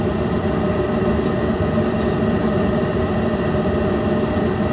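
Trane S9V2 gas furnace running steadily in high fire: a continuous hum and hiss with a faint steady whine.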